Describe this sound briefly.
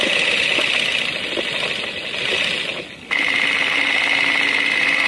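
Steady hiss and whir of old film noise, with scattered faint clicks.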